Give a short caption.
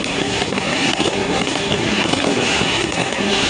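Fireworks going off without a break: a dense, steady stream of pops and crackles with many small bangs, no pause anywhere.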